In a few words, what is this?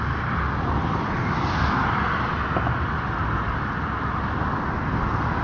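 traffic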